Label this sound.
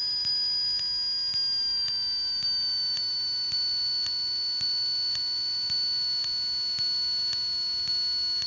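aircraft cockpit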